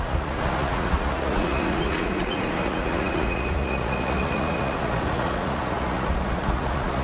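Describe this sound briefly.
Steady road traffic noise from vehicles passing on the nearby highway.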